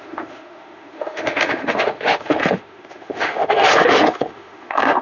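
Cardboard box and foam packing insert being handled: rustling and scraping in several bursts, the loudest about four seconds in.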